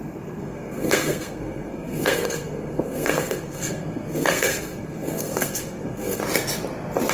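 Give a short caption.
Kitchen knife slicing a cucumber on a wooden cutting board.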